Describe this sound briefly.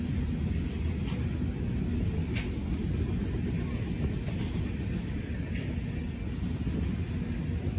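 Freight train cars, covered hoppers and tank cars, rolling past at close range. Their wheels make a steady rumble on the rails, with a few faint clicks.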